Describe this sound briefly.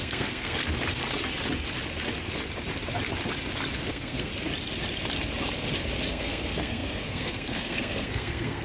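Rock crusher running and crushing stone: a steady heavy clatter with a dense low pulsing underneath.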